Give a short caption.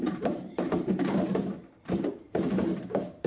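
Jumbo plastic sport-stacking cups clattering as they are rapidly stacked into pyramids and swept back down.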